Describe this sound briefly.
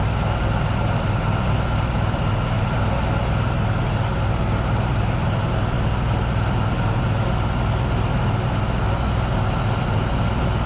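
Engine-driven welder on a welding truck running steadily with an even low pulse.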